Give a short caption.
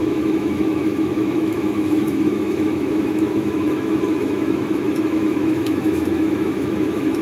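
Steady low drone of street traffic, with a few faint clinks of a metal spoon against a glass as tea is stirred.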